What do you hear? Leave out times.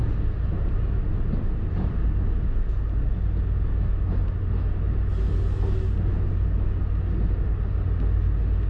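Passenger train heard from inside the coach, a steady low rumble of the train rolling along the track.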